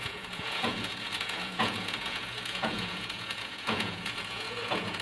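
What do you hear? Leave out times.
Shielded metal arc (stick) welding.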